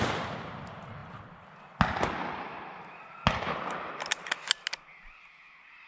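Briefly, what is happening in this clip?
12-gauge hunting shotgun fired at flying doves.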